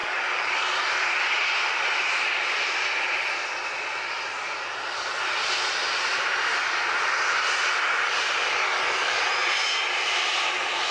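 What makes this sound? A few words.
jet engine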